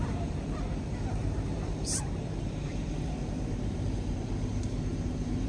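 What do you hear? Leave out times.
Boat engine running steadily with a low hum.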